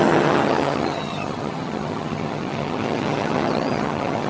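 Sea surf washing on a beach, a steady rushing noise that swells in the first second and then settles. A few faint, short, high chirps sound over it.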